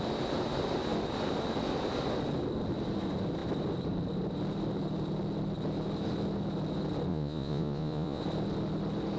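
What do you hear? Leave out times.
Dirt-track race car's V8 engine heard from inside the cockpit, running at fairly steady, low revs as the car slows from racing speed.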